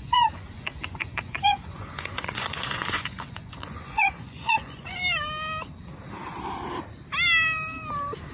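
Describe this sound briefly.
Cats meowing: a series of short meows, each falling in pitch.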